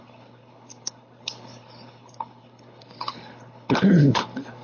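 A few faint, scattered computer clicks, then a short chuckle about four seconds in.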